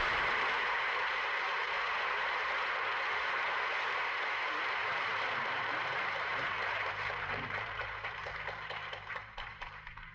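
Audience applauding, starting all at once and thinning out over the last few seconds into separate claps.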